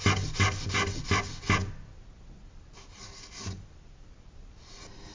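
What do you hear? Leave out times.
Charcoal stick scratching and rubbing across medium-surface drawing paper in runs of quick back-and-forth strokes, with short pauses between runs.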